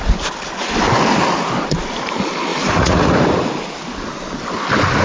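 Waves washing onto the beach in slow surges, rising and falling about every two seconds, with wind on the microphone and a few brief sharp clicks.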